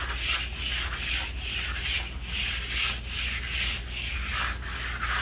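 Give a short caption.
A soft-bristle deck brush scrubbing back and forth over wet luxury vinyl plank flooring, a quick steady rhythm of scratchy strokes, working the misted cleaner into the textured surface.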